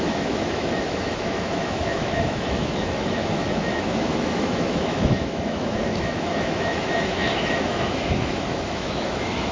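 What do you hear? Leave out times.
Diesel-hauled narrow-gauge ore train running past: a steady rolling noise with a faint held engine tone and a few short knocks.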